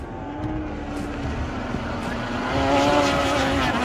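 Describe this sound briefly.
Outboard engine of a small vintage racing boat running at high revs, growing louder as the boat passes close.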